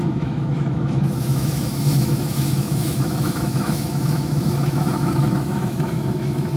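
Ribeye steak sizzling on the hot raised-rail grill grates of a Grilla Grills Silverbac pellet grill, the hiss starting about a second in as the meat goes down. A steady low hum runs underneath.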